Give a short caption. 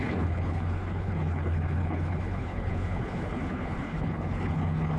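New Holland LB75 backhoe loader's diesel engine running as the machine works its loader bucket and moves about.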